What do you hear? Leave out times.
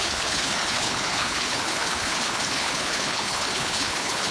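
Small waterfall splashing steadily down granite into a rock pool, running after a good rain: an even rushing hiss.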